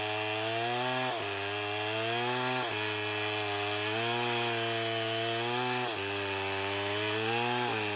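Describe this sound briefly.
Stihl chainsaw ripping a log lengthwise at full throttle.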